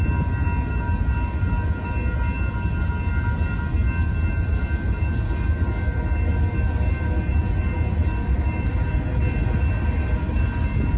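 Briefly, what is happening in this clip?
Freight cars of a BNSF manifest train rolling through a grade crossing with a deep, steady rumble, while the crossing-signal bells ring continuously.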